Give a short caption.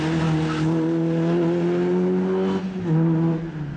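Renault Clio race car's engine revving hard and dropping back again and again, rising and falling in pitch as the car accelerates and lifts between tight cone gates.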